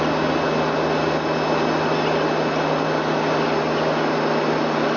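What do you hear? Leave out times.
Helicopter cabin noise in flight.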